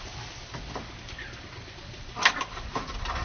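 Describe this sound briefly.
A flock of white domestic ducks quacking in scattered short calls.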